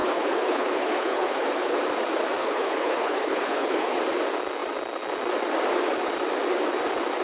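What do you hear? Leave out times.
Steady FM radio static hiss from a handheld VHF transceiver on the ISS downlink frequency, 145.800 MHz, with no readable signal.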